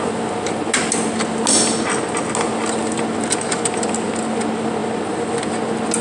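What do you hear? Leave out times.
Scattered metallic clicks and clinks from hands unscrewing and working loose the power supply in a Dell Optiplex 755's steel chassis, over a steady low hum.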